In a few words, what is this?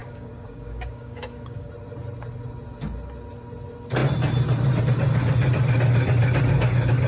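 meat grinder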